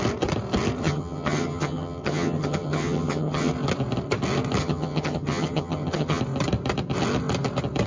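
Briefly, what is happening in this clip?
Modified car engine revved again and again, its pitch rising and falling, with a steady stream of crackles and pops from the exhaust.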